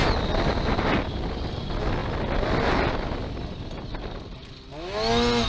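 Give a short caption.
Autocross race car's engine heard from on board while racing on a dirt track, its pitch climbing and falling with throttle and gear changes over a broad rumble of wind and ground noise.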